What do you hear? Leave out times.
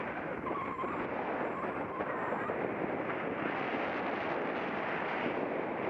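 Rushing wind buffeting the microphone of a camera flying under a paraglider, a loud steady rush.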